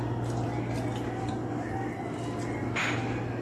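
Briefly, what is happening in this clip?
Fingers mixing shredded chayote in a stainless steel bowl, making small soft clicks and rustles over a steady low hum.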